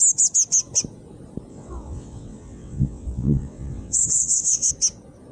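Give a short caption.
Blue tit calling: two quick runs of about seven high, thin chirps each.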